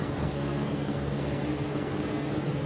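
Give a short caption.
Heavy engine running steadily under a constant rushing noise, while crushed iron ore is unloaded from a barge.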